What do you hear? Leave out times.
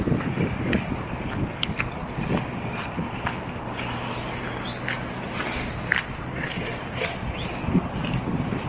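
Footsteps walking at an even pace on a paved path, over a steady low hum.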